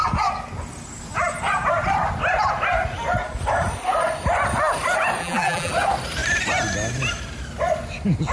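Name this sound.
dog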